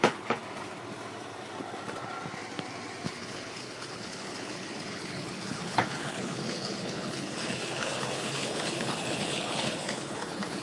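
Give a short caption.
OO gauge model train running on the track.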